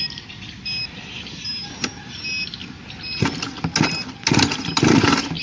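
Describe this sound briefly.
A 23cc two-stroke grass-trimmer engine being pull-started with its recoil starter: light handling clicks.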